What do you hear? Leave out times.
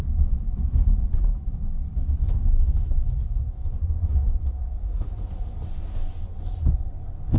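Car cabin noise while driving on wet city streets: a steady low rumble of engine and tyres, with faint scattered ticks.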